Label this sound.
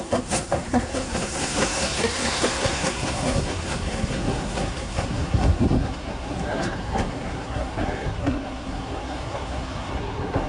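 steam train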